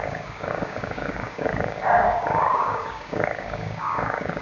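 Kitten purring close up, a steady buzz that swells and fades with each breath, loudest for about a second around two seconds in.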